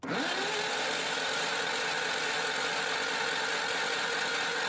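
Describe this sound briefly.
IH Cub Cadet 982's Onan twin-cylinder engine turning over on the starter with its spark plugs out.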